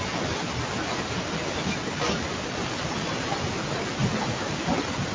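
Steady low hiss of static on the live stream's audio, with a few faint soft ticks.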